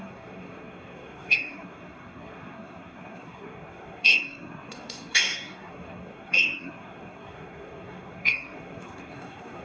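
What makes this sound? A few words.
lory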